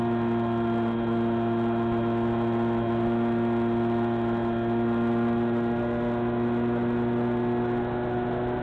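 Electric motor and propeller of an E-flite Opterra flying wing at steady cruise throttle, heard through the plane's onboard camera: a steady drone with several held tones on top that drift only slightly in pitch.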